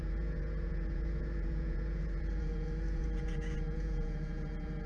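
Wood lathe running at steady speed with a yew bowl spinning on it: a steady motor hum with several held tones above it that waver slightly in pitch.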